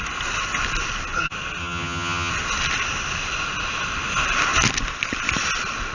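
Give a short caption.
Water rushing and sloshing against a Sunfish sailboat's hull as it sails through breaking waves, with a few sharp splashes of spray.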